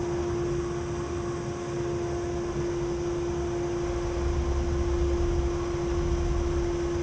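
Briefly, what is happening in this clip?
Samsung POWERbot robot vacuum running, its suction motor giving a steady hum with a constant mid-pitched whine over a hiss of moving air. A low rumble rises and falls underneath.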